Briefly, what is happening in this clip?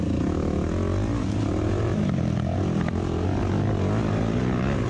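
Race vehicle's engine heard from on board, its pitch rising and falling constantly as it revs up and down through the course, with rushing noise over the top.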